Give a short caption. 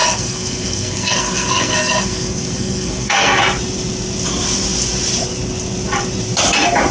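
Kitchen clatter of metal utensils and cookware: scattered clinks, knocks and scrapes against pots and the griddle where pupusas are cooking.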